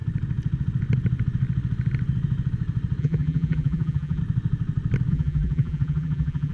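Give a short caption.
Mutt Akita motorcycle engine.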